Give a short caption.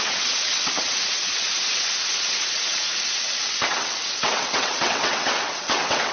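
Maltese ground fireworks (nar tal-art): a frame of spinning firework wheels burning with a loud, continuous hiss from their fountains, broken by sharp cracks.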